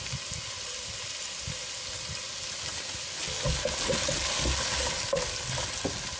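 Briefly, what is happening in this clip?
Chopped onions sizzling steadily in hot oil in a stainless steel pot.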